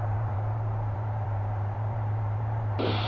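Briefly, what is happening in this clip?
Steady drone of a Maule light aircraft's engine and propeller heard inside the cabin.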